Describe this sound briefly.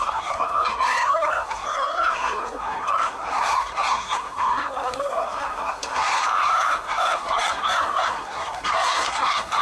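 A large flock of brown laying hens clucking and calling, many voices overlapping without a break, with scattered sharp clicks among them.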